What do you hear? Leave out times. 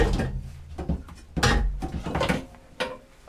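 Handling noise as a MIG welder's torch cable and hoses are coiled and hung on a steel welding cart: a string of irregular knocks and clatters with rubbing and rustling between them.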